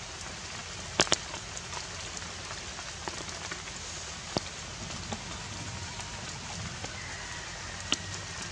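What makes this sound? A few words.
ambient noise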